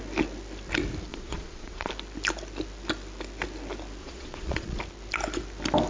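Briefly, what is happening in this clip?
Close-miked biting and chewing of Kyrgyz "red heart" edible clay chunks, wet-crunch style.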